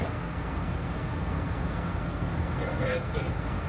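Steady low road and engine drone heard inside a car's cabin while driving through a road tunnel, with a faint voice murmuring now and then.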